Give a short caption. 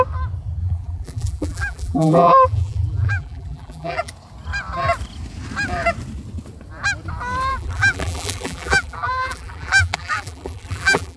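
Canada goose honks and clucks.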